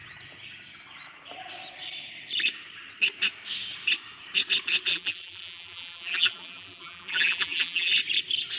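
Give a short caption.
Budgerigar chicks about 16 days old, chattering and squawking for food.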